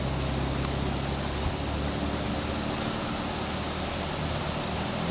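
Steady rumble and hiss of a moving truck heard from inside its freight trailer: road noise over a low engine drone, the deepest part of which eases about one and a half seconds in.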